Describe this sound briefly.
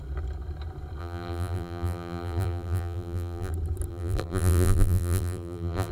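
A bicycle riding along a path, heard through a handlebar-mounted camera.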